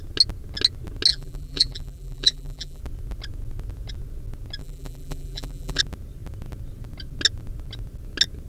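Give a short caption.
Kestrel calling.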